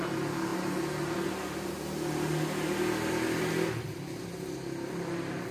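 A motor engine running steadily, growing louder and then dropping back sharply about three and a half seconds in.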